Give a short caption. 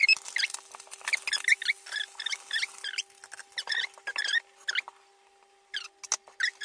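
A run of short, high chirping squeaks over a faint steady hum.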